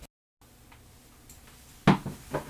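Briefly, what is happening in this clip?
Objects being handled and set down on a workbench.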